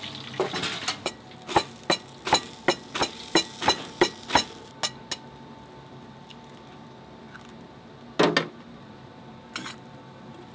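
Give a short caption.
Restaurant kitchen work: dishes, pots and utensils clinking and knocking now and then.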